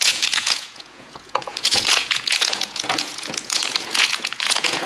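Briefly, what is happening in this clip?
Foil wrapper of a Pokémon TCG booster pack crinkling and crackling as it is worked open and torn by hand.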